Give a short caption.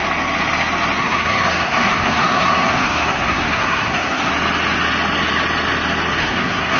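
Deutz D4006 tractor's air-cooled three-cylinder diesel running steadily under load, driving a rear-mounted Agrieuro flail mulcher whose rotor spins as it mulches through undergrowth.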